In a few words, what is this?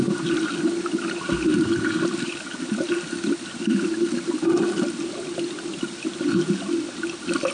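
water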